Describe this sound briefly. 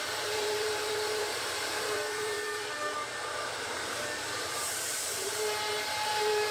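CNC router spindle and bit cutting a door panel pattern into a board, a steady machine whine over a cutting hiss.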